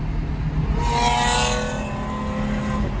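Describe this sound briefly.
Loud Lamborghini supercar engines at highway speed, heard from inside an accompanying car. They accelerate.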